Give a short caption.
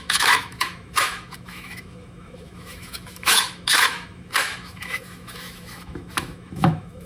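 Sharp clicks and snaps of a pistol with a weapon light being pushed into and drawn from a hard plastic light-bearing holster, in three bursts, testing the retention just set at the adjustment screw. Between them come a few dull knocks of the gear on a wooden tabletop.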